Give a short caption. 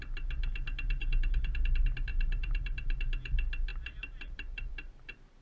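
Bicycle freewheel ratchet ticking fast and evenly as the bike coasts, with wind rumble on the microphone.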